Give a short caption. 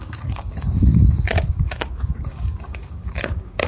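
An American Pit Bull chewing and crunching raw meaty bones.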